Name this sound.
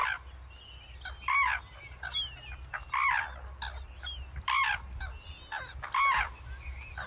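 crane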